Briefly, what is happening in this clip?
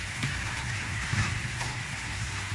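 Lego 12V electric train running on plastic track.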